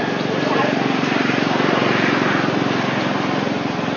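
Steady outdoor background of indistinct voices over a low motor hum, swelling slightly in the middle; no distinct animal call or impact stands out.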